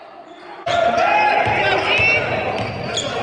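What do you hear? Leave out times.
Basketball game sound in a gym: a ball dribbling on the hardwood court amid voices echoing in the hall, in a run of separately cut clips.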